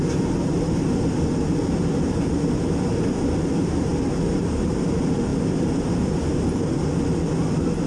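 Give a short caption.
Cabin noise of an MRT-3 light-rail train running on elevated track and into a station: a steady low rumble.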